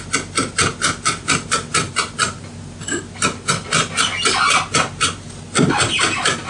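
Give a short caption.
Chef's knife rapidly chopping red chilli on a wooden chopping board.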